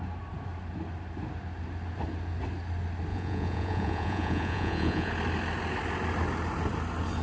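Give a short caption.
Diesel railcar train approaching and passing close by.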